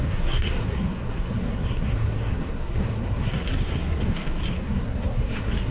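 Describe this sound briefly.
Hyundai New Super Aerocity city bus heard from inside the cabin while driving: a steady low engine and road noise, with occasional short rattles and knocks from the bus body and fittings.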